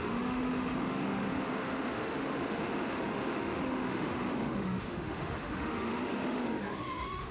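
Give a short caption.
XCMG LW300FN wheel loader's diesel engine working hard, its pitch rising and falling again and again as the machine pushes into a sand pile and raises its loaded bucket. Several short hisses come and go over it.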